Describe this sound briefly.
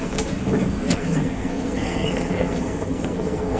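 Steady low mechanical hum.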